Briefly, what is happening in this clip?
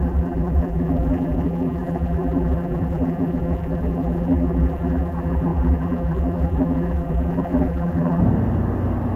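Steady low hum over a bed of even background noise, like a room's fan or air conditioning.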